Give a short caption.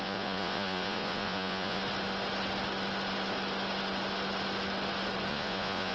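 Sport motorcycle riding at highway speed, its engine holding a steady note under a loud rush of wind over the microphone.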